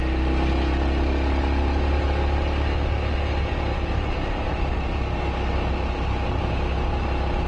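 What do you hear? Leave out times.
Yamaha YBR125's single-cylinder four-stroke engine running while riding.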